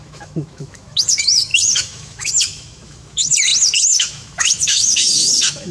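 Young long-tailed macaque screaming: loud, high, wavering squeals in several bouts, starting about a second in. A lower-pitched voice comes in near the end.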